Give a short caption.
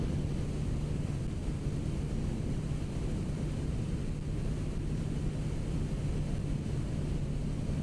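Honda CB1000 motorcycle's inline-four engine running at a steady cruise, one even drone with no change in revs, under a constant rush of wind on the microphone.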